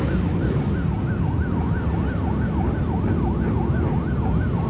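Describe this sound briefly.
Police escort sirens yelping.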